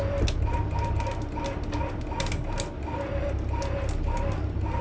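A large fishing reel being cranked against a hooked fish, giving a stuttering whine in short repeated pulses mixed with rapid clicking, over a steady low rumble.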